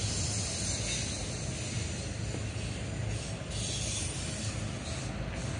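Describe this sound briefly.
Freight train of autorack cars rolling past.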